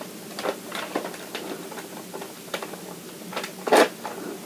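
Plastic clicks and rattles from a Nerf Tri-Strike foam blaster being handled, with two sharper clicks near the end.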